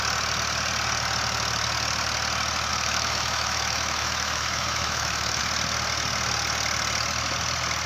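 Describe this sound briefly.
Fiat 480 tractor's three-cylinder diesel engine running steadily under load, pulling a spring-tine cultivator through the soil.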